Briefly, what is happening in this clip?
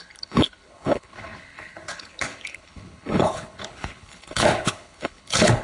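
Chinese cleaver chopping green beans on a wooden cutting board.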